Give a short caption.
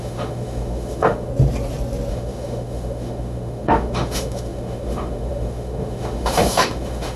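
Rolling pin and plastic cling film on a marble countertop as shortbread dough is rolled out between two sheets of film: crinkling and rubbing of the plastic with scattered sharp knocks.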